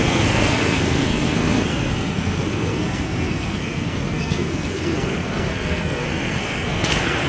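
Steady low outdoor rumble of city traffic mixed with wind buffeting the microphone, with a short click about six and a half seconds in.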